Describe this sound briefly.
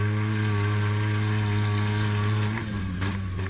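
Polaris RZR S 800 side-by-side's parallel-twin engine under hard throttle.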